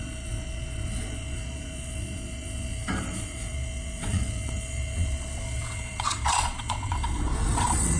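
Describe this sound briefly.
Refrigerator's R-134a hermetic compressor running with a steady low hum while the system is being charged with refrigerant.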